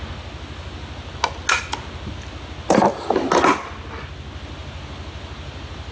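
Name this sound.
dog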